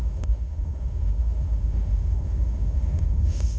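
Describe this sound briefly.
Steady low rumble of road vibration and wind on a handlebar-mounted action camera as a road bike climbs slowly on tarmac, with a couple of faint ticks.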